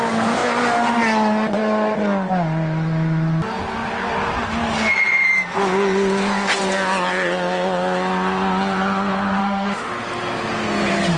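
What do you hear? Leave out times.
Rally car engines running hard at high revs, the pitch jumping up and dropping in steps as the cars change gear through corners.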